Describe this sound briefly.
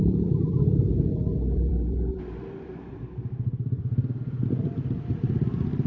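Motor vehicle engines going by on a road, in several swells that rise and fall in pitch as they rev and pass.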